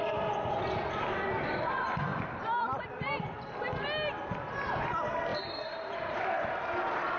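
Basketball game on a hardwood gym floor: a ball bouncing on the court, with sneakers squeaking in a quick run about two and a half seconds in and again about a second later. Players' voices call out across the hall throughout.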